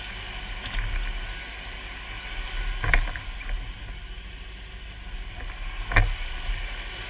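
Fire engine's engine running steadily, with several sharp knocks and clunks from handling in and around the cab; the two loudest come about two and a half and five and a half seconds in.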